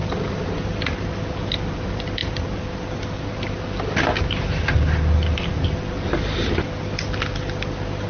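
Small plastic toy building bricks clicking and snapping together under the fingers as a brick figure is put together: scattered light clicks, several close together about four seconds in.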